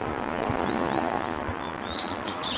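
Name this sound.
bird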